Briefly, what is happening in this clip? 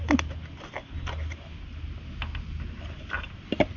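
Small clicks and scrapes of hands working on a small engine's carburetor as the float bowl is taken off and fuel drained into a glass jar.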